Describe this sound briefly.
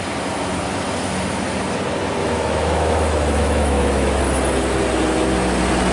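Diesel engines of buses and trucks driving past at close range, the engine notes rising and falling in pitch as each vehicle passes, over steady road noise.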